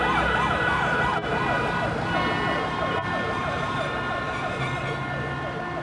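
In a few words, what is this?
siren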